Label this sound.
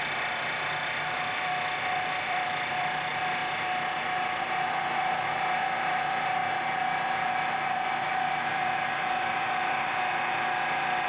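vacuum pump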